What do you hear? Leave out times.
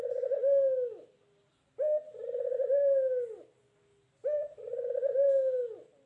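Male ringneck dove (puter) cooing in a steady series.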